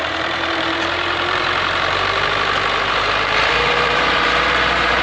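Fiat 640 tractor's diesel engine running under load as it pushes sand with its front blade, its pitch rising slowly and growing louder about three seconds in.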